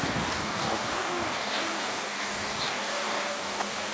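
Outdoor background with a steady low buzz, faint distant voices and a few faint high chirps.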